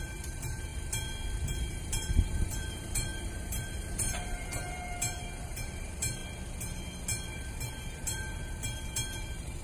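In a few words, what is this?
crossing bell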